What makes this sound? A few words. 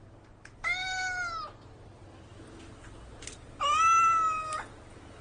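kitten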